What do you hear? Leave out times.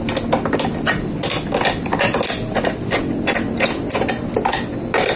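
L-shaped Allen key screwing the hex bolts back into a compression driver's back cover: a run of short, irregular clicks and ticks as the key catches and turns in the bolt heads.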